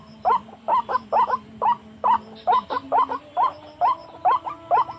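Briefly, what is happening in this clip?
White-breasted waterhen calls.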